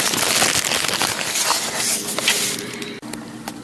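Handling noise from a phone held close to the microphone: rustling and small knocks as it is moved about, over a steady low hum. About three seconds in the sound drops out for an instant and the hum changes pitch.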